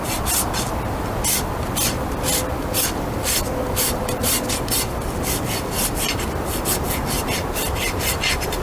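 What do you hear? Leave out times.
Steel hoof rasp drawn in repeated strokes across a horse's hoof wall. The strokes file away split, crumbly edges of a brittle hoof. They come in runs.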